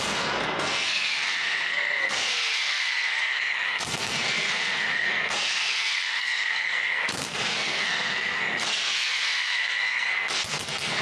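Mascletà firecrackers going off in a dense, continuous barrage of bangs. A whistling tone recurs about every one and a half seconds, dropping slightly in pitch and then holding.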